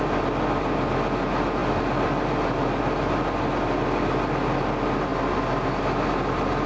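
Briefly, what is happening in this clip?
John Deere 7920 tractor's six-cylinder diesel engine running steadily at a constant speed, a continuous drone that never changes.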